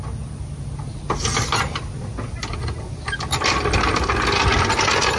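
Steel hydraulic floor jack being lowered and pulled out from under the car: sharp metallic clicks and rattles from the jack and its handle, then a rising scraping rattle as it rolls across concrete, loudest near the end.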